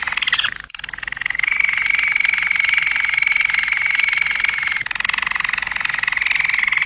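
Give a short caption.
Domestic canary singing in rapid rolling trills.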